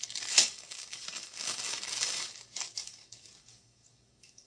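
Thin clear plastic bag crinkling as a data cable is pulled out of it, with one sharper crackle about half a second in. The crinkling dies away after about two and a half seconds, leaving only a few faint ticks from handling the cable.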